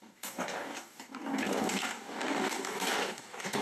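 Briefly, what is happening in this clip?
Wooden cabinet drawer being pulled open and pushed shut, knocking and clattering, with the jars and bottles inside rattling.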